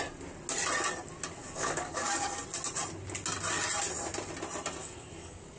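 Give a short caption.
Metal kitchen utensils clinking and scraping against pots and dishes.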